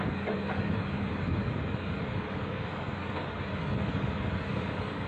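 Hitachi hydraulic crawler excavator's diesel engine working under load as the machine claws itself through deep mud with its bucket, with a steady run of knocks and clatter from the tracks and boom.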